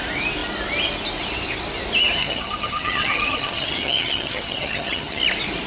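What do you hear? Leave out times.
Birds calling: repeated short chirps that swoop up and down.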